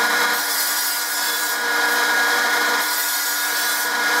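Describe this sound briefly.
Delta cabinet table saw running with a steady motor hum while a board is pushed through the blade on its sliding table. The cutting noise swells and eases several times as the wood is fed.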